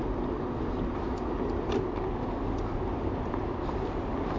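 Riding noise from a Decathlon Stilus electric mountain bike rolling along a trail: steady wind and tyre rumble, with a few sharp clicks and rattles from the bike over bumps.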